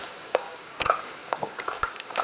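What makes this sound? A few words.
clicks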